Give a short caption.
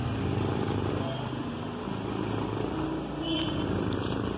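Domestic cat purring steadily while it suckles on a fleece blanket.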